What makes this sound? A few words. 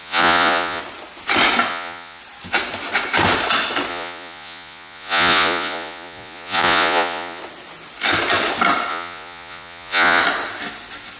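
knife cutting rope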